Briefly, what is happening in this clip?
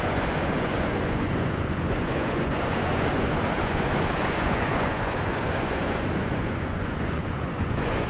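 Heavy wind rush on the microphone and road noise from a Subaru WRX driven hard through an autocross course.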